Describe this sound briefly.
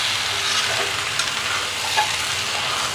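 Potato and cauliflower pieces sizzling in spiced oil in a kadai, stirred with a wooden spatula that clicks and scrapes against the pan a few times over a steady frying hiss.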